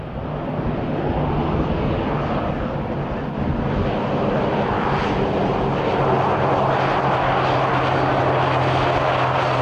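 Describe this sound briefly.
The ATR 72-600 turboprop's two Pratt & Whitney PW127 engines and six-bladed propellers running as the airliner rolls along the runway after touchdown, with a steady low propeller drone under the engine noise.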